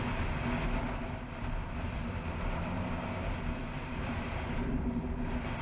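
Motorcycle engine running at a steady cruising note while the bike rides along, with wind and road noise over the microphone.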